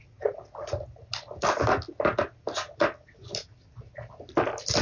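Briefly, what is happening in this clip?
Irregular plastic clicking and clattering from kittens batting the balls around a Tower of Tracks toy, with quick pauses between the bursts.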